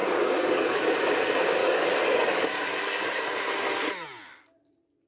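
Electric blender churning cultured cream (malai set with curd) to separate out butter, running steadily at high speed, then switched off about four seconds in and winding down with a falling whine.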